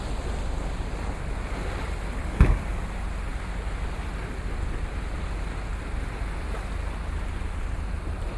Night on the coast, Traffic Sound, Sound of the waves
New Taipei City, Taiwan, 29 July 2014, 19:19